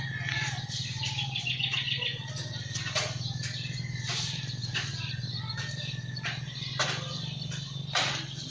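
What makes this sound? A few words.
bird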